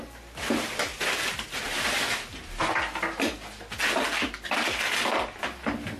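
Unboxing handling noises: plastic wrapping rustling and crinkling in irregular bursts, with light knocks of accessories and packaging being moved on a tabletop.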